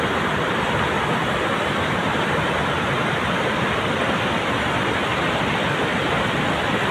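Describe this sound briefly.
Steady rushing of muddy flash-flood water running over a bed of stones and boulders.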